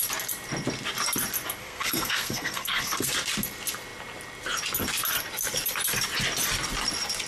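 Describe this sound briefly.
A corgi and a cairn terrier play-fighting on a vinyl floor.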